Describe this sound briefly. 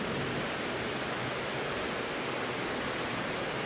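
Heavy rain pouring down steadily.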